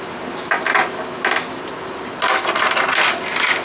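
Small crystals clicking against one another and tapping on a wooden tabletop as they are set down and sorted by hand: scattered light clicks, a few at first and then a busier run in the second half.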